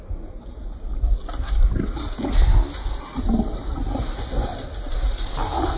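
Trapped feral hogs squealing and grunting, loud and irregular from about one and a half seconds in, as one is being roped.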